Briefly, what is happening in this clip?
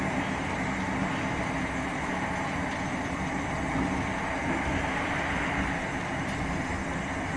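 Cabin sound of a Class 465/9 Networker electric multiple unit slowing into a station: a steady running rumble that gradually dies away.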